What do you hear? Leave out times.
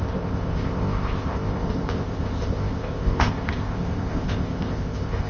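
Outdoor road traffic as a steady low rumble.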